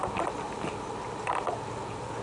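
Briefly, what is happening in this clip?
Short bursts of rapid pulsed rattling calls from wetland animals, several in a row with brief pauses between them.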